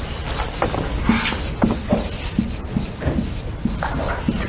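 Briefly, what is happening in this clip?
Marker pen writing on a whiteboard.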